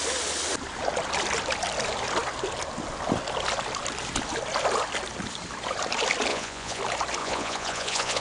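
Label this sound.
wading footsteps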